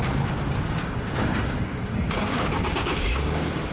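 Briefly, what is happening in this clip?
Car engines running close by with road traffic noise.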